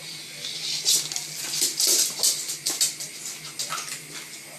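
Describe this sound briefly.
A West Highland White Terrier's claws clicking on a laminate floor as it moves about.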